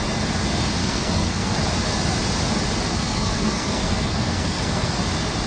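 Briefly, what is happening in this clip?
Fire engine running steadily to drive its water pump: a constant low hum under an even hiss.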